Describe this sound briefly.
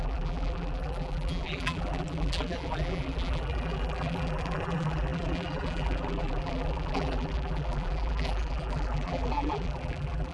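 Steady low engine and traffic rumble at a busy fuel station, with a few faint clicks and distant voices.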